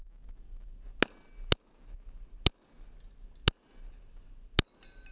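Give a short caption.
Glock 19 9mm pistol shots, seven in all.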